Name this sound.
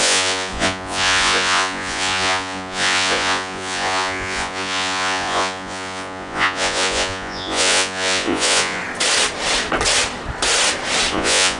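winnowing tray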